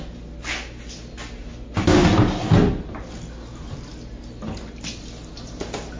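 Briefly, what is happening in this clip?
Kitchen tap running a thin stream into a stainless steel sink while a clear plastic refrigerator drawer is scrubbed with a sponge.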